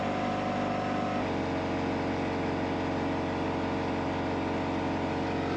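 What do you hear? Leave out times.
Bostitch pancake air compressor running steadily as it fills its tank.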